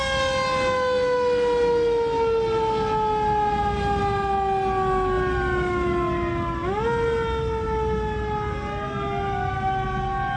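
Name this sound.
siren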